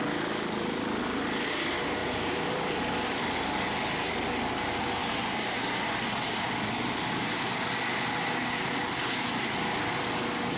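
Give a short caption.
Eurocopter EC135 helicopter with a shrouded fenestron tail rotor lifting off and hovering low. Its twin turbine engines, main rotor and fenestron make a loud, steady running noise with a whine in it.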